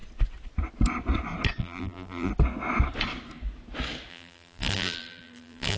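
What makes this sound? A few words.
rifle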